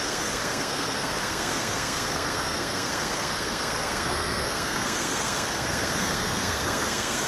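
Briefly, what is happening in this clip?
Onboard recording of a radio-controlled motor glider.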